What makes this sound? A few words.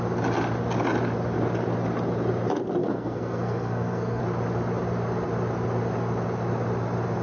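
motor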